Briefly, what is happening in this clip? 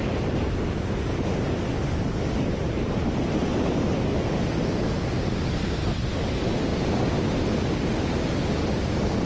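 Strong wind blowing steadily on the microphone in a low rumble, with the hiss of sea waves washing on the shore beneath it, swelling now and then.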